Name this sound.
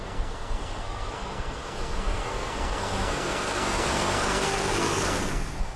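tractor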